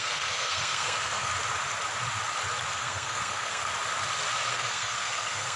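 Water from an irrigation canal pouring over a small concrete weir, a steady rushing sound.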